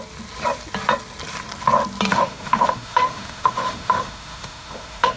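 A wooden spatula knocking and scraping against a cast-iron Dutch oven as sautéing potatoes, onions and peppers are stirred, in irregular strokes about two a second. A faint sizzle of frying runs underneath.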